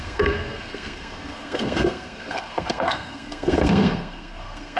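Objects being handled and set down: several separate knocks and clunks, the loudest about four seconds in.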